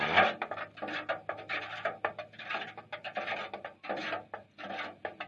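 A wooden stick stirring NPK fertilizer into water inside a galvanized metal watering can to dissolve it: repeated scraping, sloshing strokes about twice a second, with the stick knocking against the can's metal.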